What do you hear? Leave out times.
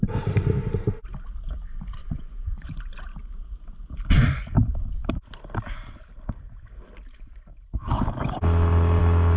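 Underwater sound while diving.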